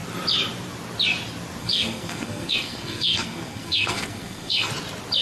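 A small bird chirping over and over, one short falling chirp about every two-thirds of a second.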